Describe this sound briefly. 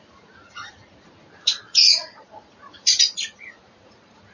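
Lovebirds giving shrill squawks and chirps.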